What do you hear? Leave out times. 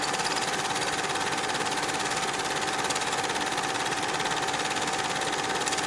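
Super 8 film projector running steadily, an even mechanical whir with a constant hum.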